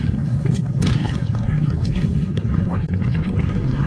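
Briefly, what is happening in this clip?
Water splashing and trickling as a crab trap's line is hauled up by hand over the side of a small boat, over a steady low rumble.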